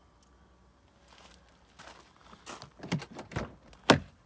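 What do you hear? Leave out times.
Audi S6 rear door being opened: a few knocks and clicks from the handle.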